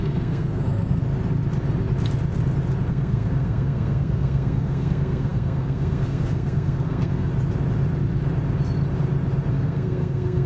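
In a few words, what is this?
bus engine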